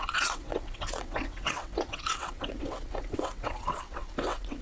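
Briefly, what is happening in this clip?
A person biting and chewing crisp, crunchy food, steady irregular crunches.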